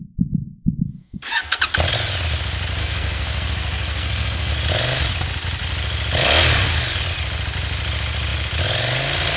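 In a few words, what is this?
motorcycle engine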